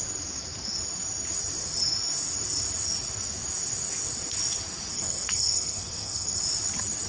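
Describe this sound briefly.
Steady high-pitched chorus of insects, one continuous high trill with a slightly lower trill pulsing over it.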